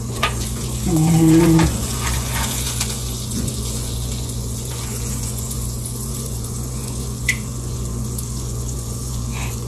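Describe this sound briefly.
Food frying with a faint sizzle over a steady low hum.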